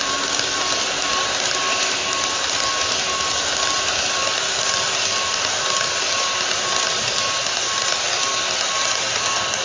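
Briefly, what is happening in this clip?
Model train, an EF81 locomotive hauling blue 14-series coaches, running past on sectional track.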